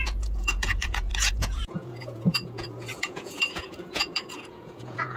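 Metal spoon clinking and scraping against a ceramic bowl in quick irregular clicks while stirring a sticky flour-and-water batter. After a cut about two seconds in, the sound drops to quieter, scattered clicks and light clinks.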